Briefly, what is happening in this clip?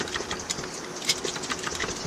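Irregular metal clanks and clicks from handling steel tubing at a bender.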